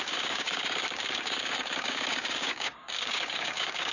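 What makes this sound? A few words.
typewriter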